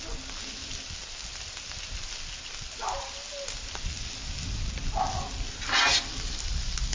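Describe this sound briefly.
Steak strips, peppers and onions sizzling on a Blackstone flat-top griddle.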